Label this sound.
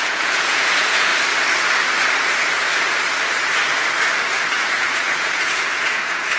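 applause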